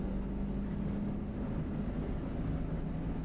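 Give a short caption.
A front-engined bus's diesel engine drones steadily under road and tyre noise, heard from inside the cabin while the bus cruises.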